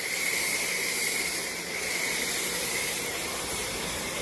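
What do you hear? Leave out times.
Pressure washer running through a foam cannon, spraying soap foam onto a car: a steady spray hiss over a motor hum and a high whine.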